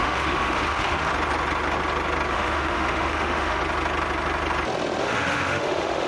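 Miniature tractor's motor running steadily with a chugging, knocking engine sound; the low chug drops away about four and a half seconds in.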